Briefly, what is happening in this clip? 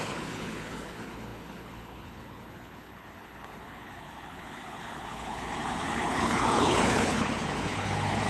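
Road traffic passing close by: engine and tyre noise from cars and a van, swelling as each vehicle nears and fading as it goes.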